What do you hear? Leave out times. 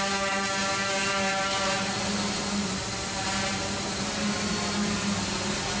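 Quanum Venture quadcopter hovering, its Multistar motors and propellers giving a steady buzz whose pitch sags and rises slightly a couple of times as it holds position.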